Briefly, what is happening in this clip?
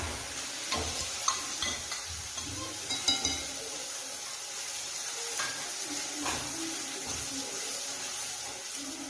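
Masala paste frying in oil in a metal kadhai, sizzling steadily while a metal spatula stirs and scrapes it, with irregular clicks and knocks of the spatula against the pan.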